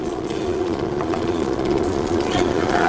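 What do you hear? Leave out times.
Steady mechanical hum, like a running kitchen fan or motor.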